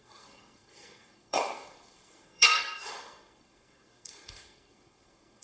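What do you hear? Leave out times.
A pair of 20 kg kettlebells knocking together in long cycle.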